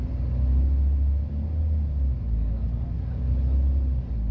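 Scania N230UD double-decker bus under way, heard from inside the passenger cabin: its five-cylinder diesel engine drones steadily and low along with the running noise of the moving bus, the drone dipping briefly twice.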